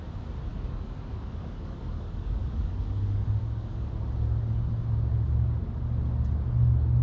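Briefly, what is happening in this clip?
Low rumble of road traffic.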